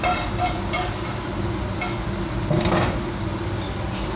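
A frying pan and fork clinking and scraping as cooked fish is served into a bowl, with a louder clatter about three seconds in, over a steady low hum.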